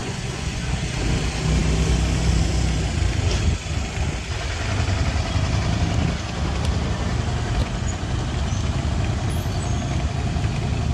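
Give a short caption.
Road traffic.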